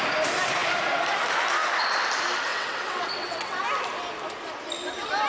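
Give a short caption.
Futsal players' shoes squeaking on a wooden sports-hall floor.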